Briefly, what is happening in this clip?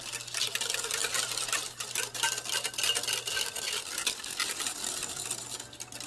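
Wire balloon whisk beating thick egg-yolk batter in a glass bowl.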